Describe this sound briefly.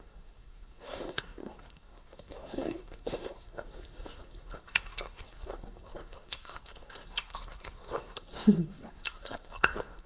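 Many short wet clicks and squelches of a whole boiled cuttlefish, slick with its ink, being torn apart by hand and chewed.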